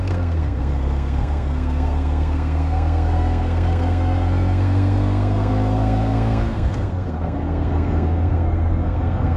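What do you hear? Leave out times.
Honda Monkey's 124 cc air-cooled single-cylinder engine, heard from the rider's seat while riding. It runs steadily.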